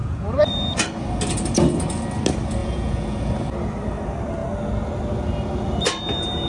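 Cricket net practice: sharp knocks of balls being fired from a bowling machine and struck by the bat, about five knocks in all, in two clusters. A brief high steady tone sounds twice, each ending on a knock.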